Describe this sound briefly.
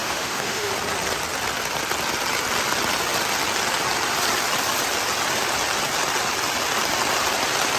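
Heavy rain pouring down, a loud, steady hiss of rainfall that holds even throughout.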